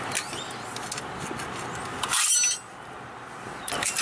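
Small metallic clicks of needle-nose pliers working at a brake caliper's pad retaining pins, with one louder, ringing metal clink a little over halfway through, over steady outdoor background noise.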